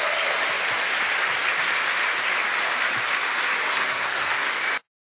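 Audience applauding steadily; the applause cuts off abruptly near the end.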